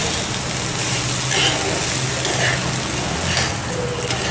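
Roasted vermicelli and vegetables being stirred and tossed with a spatula in a non-stick kadhai, over a steady low sizzle of frying, with a scrape of the spatula against the pan about once a second.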